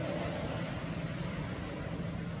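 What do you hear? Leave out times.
Steady outdoor background noise.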